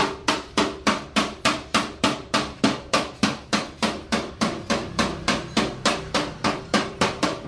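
Hammer blows on metal in a steady rhythm, about four a second, each with a short ringing note, cut off abruptly just before the end.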